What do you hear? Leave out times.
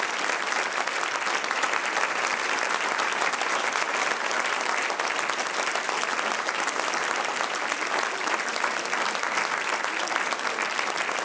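Theatre audience applauding steadily, with a few brief voices calling out over the clapping.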